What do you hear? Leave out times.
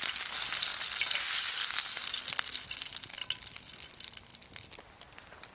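Steak sizzling loudly in a skillet over a campfire, a steady hissing fry.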